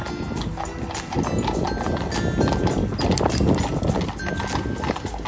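Horses' hooves clip-clopping on the road, many quick, irregular strikes, as a horse-drawn carriage and its team pass by.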